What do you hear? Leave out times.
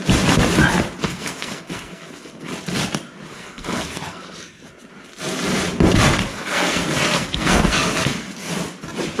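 Rustling and knocking as a pickup truck seat is taken apart by hand: the fabric seat cover and foam cushion being pulled and shifted, with irregular clicks and thunks from the metal seat frame and plastic trim.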